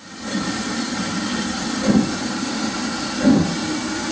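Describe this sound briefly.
Steam locomotive departing, wrapped in a loud, steady hiss of escaping steam.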